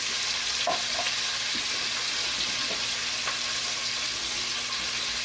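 Chopped onion and garlic sizzling steadily in hot fat in a cast-iron Dutch oven over a medium gas flame, with a light click about half a second in.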